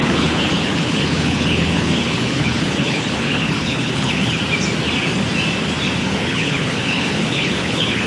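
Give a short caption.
Outdoor ambience.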